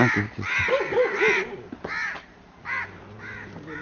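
A flock of crows cawing, several harsh caws in quick succession that grow fainter in the second half.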